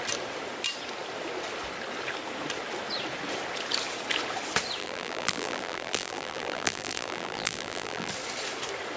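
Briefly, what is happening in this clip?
Water running steadily, as in a stream, with many short sharp sounds over it throughout.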